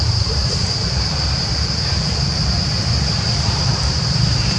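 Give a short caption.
Steady high-pitched drone of forest insects over a low rumble.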